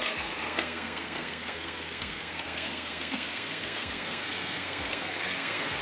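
Märklin HO model trains running on the layout's metal track: a steady rattle of wheels and motors, with a low hum and scattered light clicks.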